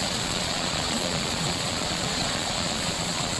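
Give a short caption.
Floodwater rushing and splashing as it cascades over piled debris.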